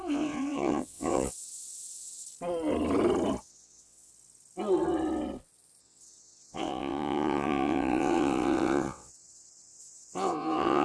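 Dromedary camel calling: six rough, pitched calls with short pauses between, the longest lasting about two and a half seconds, some six and a half seconds in.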